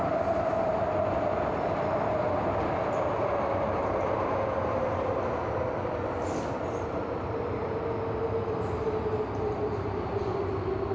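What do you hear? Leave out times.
Interior of a Hong Kong MTR M-Train (Metro-Cammell EMU) car under way.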